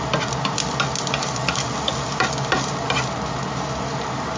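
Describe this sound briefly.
Chopped onion and garlic sizzling in hot oil in a frying pan while a wooden spatula stirs them, with scattered clicks and scrapes of the spatula against the pan.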